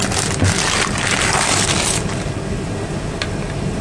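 Clear plastic packaging bag crinkling as it is handled for about two seconds, with a single knock about half a second in. A few small clicks follow near the end.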